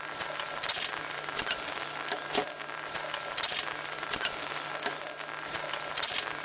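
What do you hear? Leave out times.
Homemade wooden-stick drawing machine running on a small electric motor.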